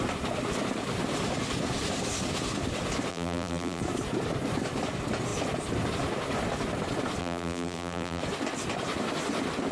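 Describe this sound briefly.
Passenger train running on the rails: a steady, continuous rumble with the clatter of wheels over the track.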